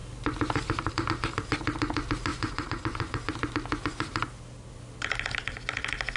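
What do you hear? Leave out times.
Typing on a KN2.10² 60% custom mechanical keyboard with lubed and filmed Gateron Milky Yellow linear switches, GMK keycaps and an aluminium half-plate.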